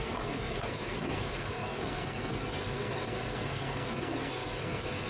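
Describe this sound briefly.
Raw crab pieces tossed by gloved hands in tapioca flour in a metal bowl: several sharp clacks of shell against the bowl, scattered over a steady background hiss.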